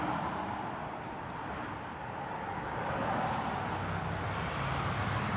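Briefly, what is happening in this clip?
Highway traffic, cars passing close by one after another.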